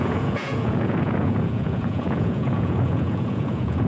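Diesel engine of a công nông farm truck running steadily while the vehicle is driven on a test run.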